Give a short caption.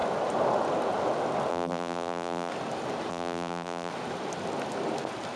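Heavy rain falling steadily on roofs, driveways and the road during a thunderstorm, easing slightly, with a couple of faint sharp clicks.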